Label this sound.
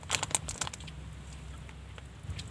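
plastic container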